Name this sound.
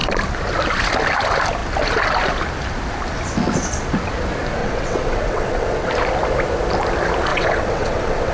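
water splashing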